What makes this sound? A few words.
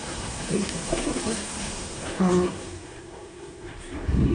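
elevator pump motor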